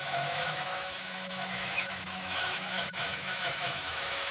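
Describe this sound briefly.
Sainsmart Genmitsu 3018 desktop CNC router running: the spindle motor hums steadily while the bit scrapes through a pine board, with brief louder bits of cutting now and then.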